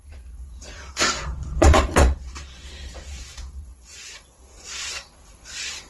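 A few sharp knocks about a half and one and a half seconds in, then a paintbrush stroked across a wooden sign board in short swishes, roughly one a second, as chalkboard paint is brushed on.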